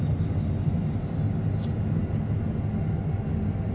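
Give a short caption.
Diesel locomotives 8111 and 8122 at the head of a grain train, their engines running with a steady low rumble.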